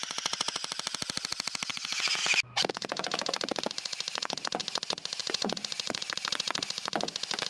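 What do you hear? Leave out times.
Gameface Ripcord M4 electric airsoft rifle with a full metal gearbox firing on full auto: a long, rapid, even string of shots.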